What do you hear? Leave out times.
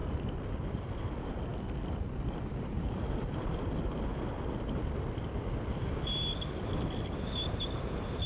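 Airflow rushing over the microphone of a camera mounted on a glider in flight: a loud, steady wind roar.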